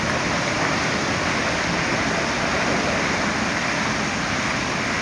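Steady rushing background noise, even and unbroken, with no distinct calls or knocks.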